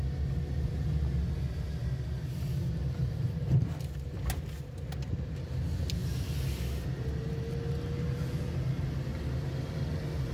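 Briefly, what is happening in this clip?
Car engine and tyres heard from inside the cabin as a steady low rumble while creeping in slow traffic, the engine note rising and falling gently a few times, with a few faint clicks.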